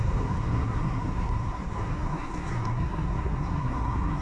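Suzuki GS 150 SE's single-cylinder 150 cc engine running at a steady cruise under way, mixed with wind rushing over the helmet-cam microphone. A thin, steady whine sits above the engine sound throughout.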